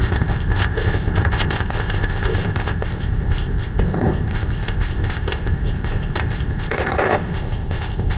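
Ratchet wrench clicking in quick strokes as it turns a fastener on the engine, then a single sharp metallic knock about four seconds in and a brief clatter of metal tools or parts near the end.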